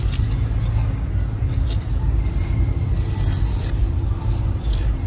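Small trowel scraping and smoothing wet cement in pot moulds: a series of short, soft scraping strokes, over a steady low rumble.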